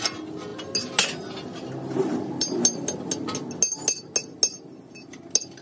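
Hand hammer striking steel: quick, irregular ringing metallic taps, several a second, with a short lull near the end.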